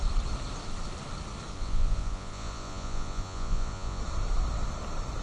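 Wind buffeting an outdoor nest-camera microphone: an uneven low rumble over a steady hiss.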